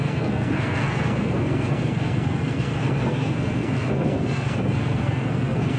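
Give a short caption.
Steady engine hum and road noise of driving behind a truck on the road, with wind rushing over the microphone.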